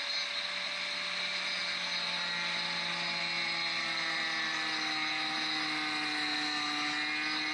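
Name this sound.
angle grinder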